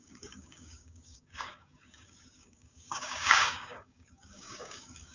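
Powdered yellow brick dust squeezed in gloved hands and let fall in handfuls into a metal tub, each pour a soft hiss; the loudest pour comes about three seconds in.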